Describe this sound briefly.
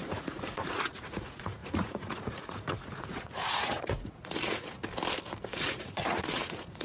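Slime handled by hand.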